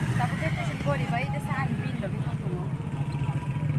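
A vehicle's engine and road noise heard from inside the cabin, a steady low hum, with a woman talking over it.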